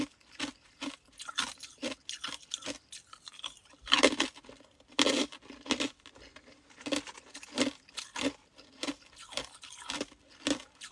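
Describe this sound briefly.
Chunks of hard ice being bitten and chewed close to the microphone: a continuous run of sharp, crisp crunches.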